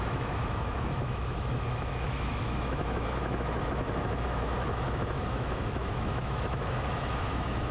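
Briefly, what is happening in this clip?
A motorcycle ridden through town traffic: steady running and road noise with a strong low rumble and no pauses.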